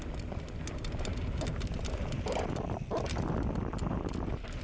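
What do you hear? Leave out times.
Mountain bike riding fast down a dirt trail, heard through a GoPro's microphone: wind buffeting the microphone in a constant low rumble, with tyres on loose dirt and the bike's frame and chain rattling irregularly over the bumps.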